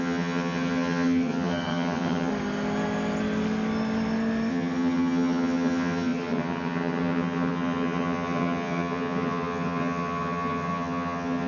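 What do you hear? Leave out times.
Mark 1 Ford Cortina race car's four-cylinder engine running hard at high revs, heard from inside the cabin.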